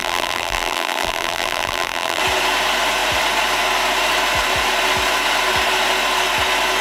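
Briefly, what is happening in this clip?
Oster mini food chopper running steadily without a break, its motor and blade whirring as it blends a cilantro crema.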